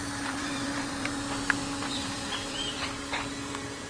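Steady low hum of a small radio-controlled model boat's motor running on the water, easing slightly near the end, with birds chirping in short calls throughout.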